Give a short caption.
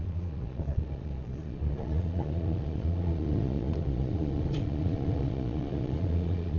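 Train running, heard from inside the carriage.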